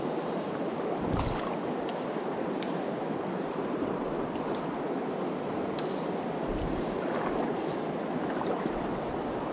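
Steady rush of a shallow, rocky river flowing over riffles, with a few faint ticks.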